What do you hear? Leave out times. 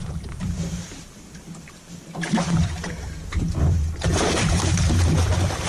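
Hooked bowfin thrashing and splashing at the water's surface as it is grabbed by hand at a dock's edge.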